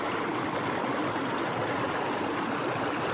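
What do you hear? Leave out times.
Shallow stream rushing over rock slabs and small cascades: a steady wash of water.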